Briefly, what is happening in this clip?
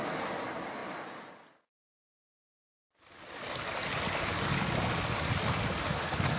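Steady rushing outdoor noise of a snowy forest.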